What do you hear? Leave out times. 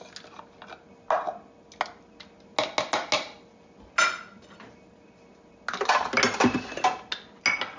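Irregular knocks, clinks and scraping as a plastic food-processor bowl and its blade are handled and a spatula scrapes a sticky ground nut-and-date mixture out of the bowl into a glass dish.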